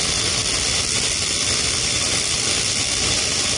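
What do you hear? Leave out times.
Steady hissing buzz of a wire-fed MIG weld on a 36-inch 316L stainless steel pipe, run with the RMD short-circuit process, continuous without a break.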